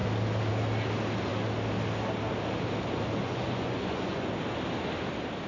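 A steady rushing noise like surf, under a low hum that dies away about halfway through; the whole sound begins to fade out near the end.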